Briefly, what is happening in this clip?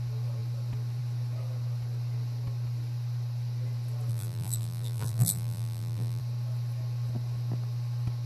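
A steady low hum.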